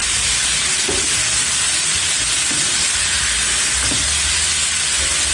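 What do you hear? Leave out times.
Minced pork sizzling in hot oil and browned garlic in a wide frying pan.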